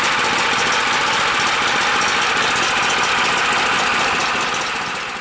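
Euro Motor 11 HP single-cylinder petrol engine running steadily, just started on the second pull after years out of use. Its sound dies down near the end.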